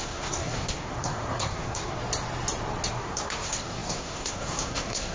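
Steady clicking of a Daewoo Tico's hazard-light flasher relay, about three clicks a second.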